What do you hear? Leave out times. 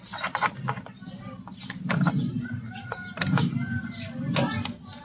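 Metal hand tools clinking against a motorcycle engine's exposed timing side.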